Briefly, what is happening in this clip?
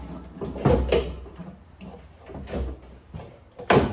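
Irregular clunks, knocks and plastic rattling as a SolarEdge inverter is handled, hung on its metal wall bracket and pressed into place, with a few sharp knocks standing out.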